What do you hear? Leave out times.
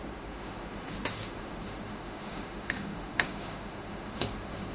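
Steel spoon scraping and clinking against a stainless steel plate while mixing a coarse ground peanut and roasted gram powder with oil into a paste: irregular sharp clicks.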